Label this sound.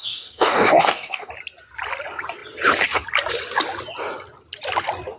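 water splashing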